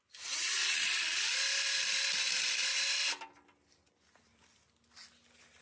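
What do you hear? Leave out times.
Cordless drill driving a chainsaw attachment.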